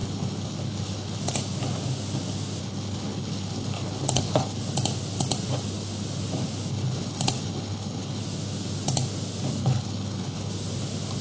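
Computer mouse buttons clicking: several sharp single clicks and quick double-clicks, spaced a second or more apart.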